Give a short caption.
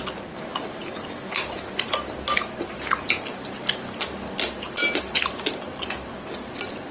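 Chopsticks clicking and tapping against ceramic plates and bowls at irregular intervals, with chewing of chopped meat in between.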